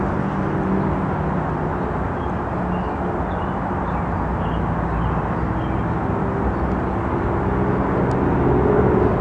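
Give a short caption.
Steady outdoor rumble of distant engine noise, swelling slightly now and then, with a hum that drifts in pitch and a few faint high chirps.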